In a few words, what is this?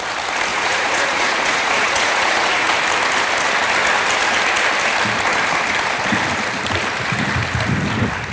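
applause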